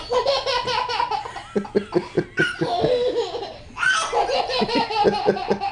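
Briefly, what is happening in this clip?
A toddler laughing hard in rapid, high-pitched belly laughs.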